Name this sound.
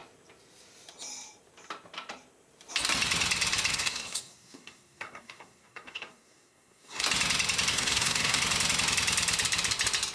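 motorcycle starter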